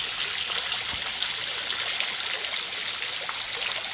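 Water of a small market fountain's umbrella-shaped jet splashing steadily onto the stone centre of its round basin, the fountain running again on a newly replaced pump.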